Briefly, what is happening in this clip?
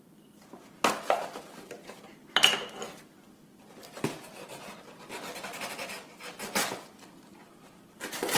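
Paper fast-food bag and paper wrapping rustling and crinkling in irregular bursts as they are handled and unfolded by hand to uncover fried chicken.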